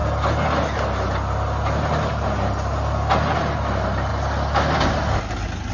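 Engine of an old truck-mounted Bucyrus-Erie 20-W cable-tool drilling rig running steadily at a low idle, with a couple of short knocks; the hum changes about four and a half seconds in.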